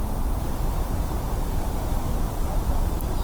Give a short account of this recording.
3 minute recording of my back garden recorded on a Yamaha Pocketrak